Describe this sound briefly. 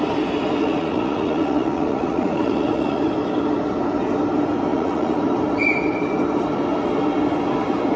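Steady mechanical running of a scale remote-control bridge-layer tank's drive as its scissor bridge slides out over the hull.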